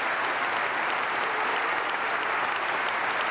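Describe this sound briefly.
Audience applauding: steady, sustained clapping with no break.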